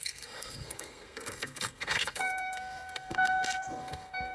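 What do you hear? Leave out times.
Keys jangling and clicking at the ignition of a Ford-chassis motorhome.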